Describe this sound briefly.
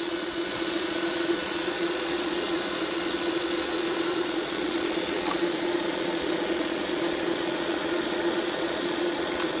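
TIG welding arc from a GTP inverter welder running in four-stroke trigger mode.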